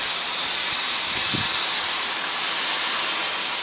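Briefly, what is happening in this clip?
Cutting torch hissing steadily while cutting welded-on wheel chocks off a flat car's deck.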